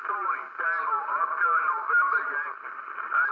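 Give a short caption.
A distant operator's voice on single-sideband, played from a Yaesu FT-840 HF transceiver's speaker. It is continuous talk, thin and narrow like a telephone, as received over shortwave.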